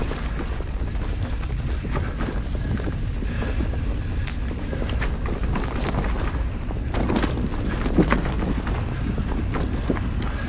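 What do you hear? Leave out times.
Wind buffeting the microphone over the steady rumble of mountain bike tyres rolling down a dirt trail. The bike rattles and knocks over bumps.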